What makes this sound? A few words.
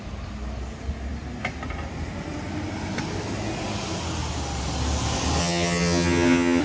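tram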